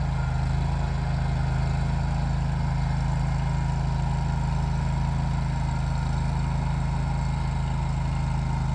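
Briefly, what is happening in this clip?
Engine of a Ditch Witch 1820 walk-behind chain trencher running steadily.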